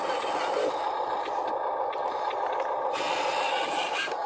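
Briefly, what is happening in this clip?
Huina remote-control toy dump truck driving on dirt: its electric drive motor and gearbox whine in steady tones that change pitch several times as it speeds up and slows, over the gritty scrape of its tyres.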